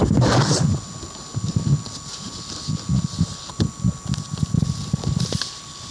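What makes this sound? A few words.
handling noise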